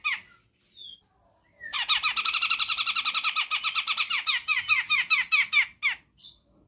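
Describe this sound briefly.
Cucak jenggot (a bearded bulbul) calling in three long bouts of fast repeated chattering notes.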